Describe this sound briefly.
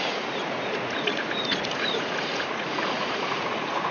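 Steady outdoor rushing noise.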